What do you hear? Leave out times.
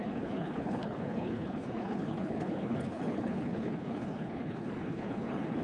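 Steady cabin noise of an airliner in descent, heard from a window seat over the wing: a constant low rush of engines and airflow with no change in level.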